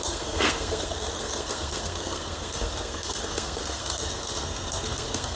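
Fire in a closed wood stove crackling faintly, with irregular small pops several times a second and a slightly louder pop about half a second in, as a disposable diaper burns on the wood.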